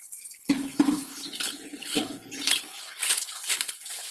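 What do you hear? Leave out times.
A knife scraping the scales off a large carp.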